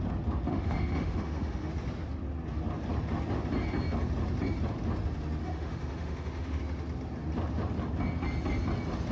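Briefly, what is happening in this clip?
Komatsu hydraulic excavator's diesel engine running steadily.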